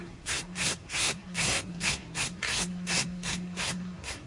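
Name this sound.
spray can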